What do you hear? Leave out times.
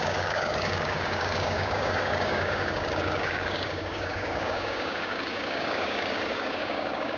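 Engines and propellers of a formation of five Fokker Dr.I triplanes flying past low.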